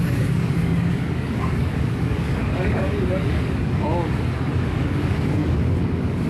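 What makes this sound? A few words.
diesel engine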